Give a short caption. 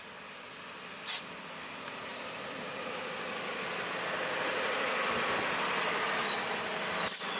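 Transwa Australind two-car diesel railcar running close by on the track.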